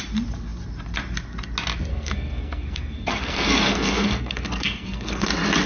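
Small hard plastic toys, a stamper and a roller stamp, clicking and knocking as they are handled on a wooden tabletop. In the second half there are a couple of short metallic rattles as a bunch of keys on a ring is moved.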